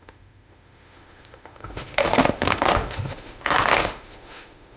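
Old leather sole being torn and scraped away from a shoe, exposing the cork filler: rough ripping and scraping strokes about two seconds in, then another short bout about a second later.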